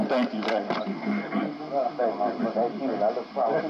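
Speech: men talking in conversation, the audio thin and lacking bass and treble.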